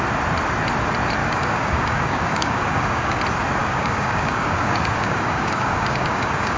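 Steady outdoor background rumble of distant traffic, with a few faint high ticks and one sharper tick about two and a half seconds in.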